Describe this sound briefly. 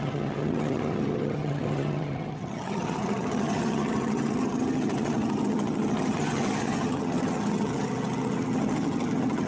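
Polaris side-by-side engines revving as they wade through deep water.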